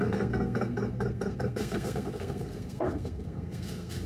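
Kitchenware being handled: a rapid rattle of about six beats a second that fades over the first two and a half seconds, then one sharp clink with a short ring about three seconds in.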